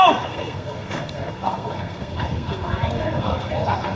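A man's loud shout in the first half-second, its pitch rising then falling, then overlapping voices of spectators and players chatting.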